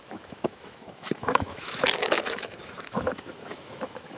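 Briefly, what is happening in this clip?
Hiking boots stepping and scuffing on bare rock.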